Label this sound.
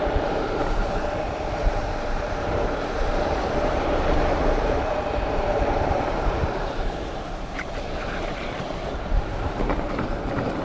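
longboard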